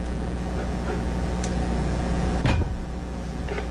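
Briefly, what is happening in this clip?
Metal spoon scraping the seeds and stringy pulp out of pie pumpkin halves, a run of irregular rasping strokes, with a few louder knocks against the wooden cutting board. A steady low hum runs underneath.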